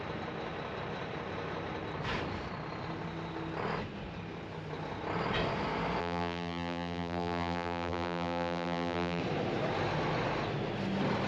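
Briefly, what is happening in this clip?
Mack E7 inline-six diesel in a 2000 Mack CH613 tractor running as the truck moves through the yard.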